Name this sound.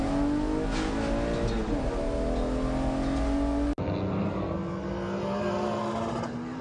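car engine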